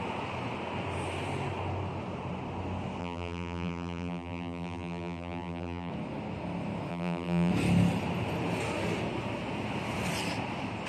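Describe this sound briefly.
Steady road traffic: cars and motorcycles running past.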